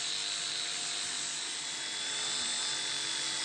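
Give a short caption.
Angle grinder with an abrasive disc sanding and shaping a wooden handle block: a steady high motor whine with grinding hiss.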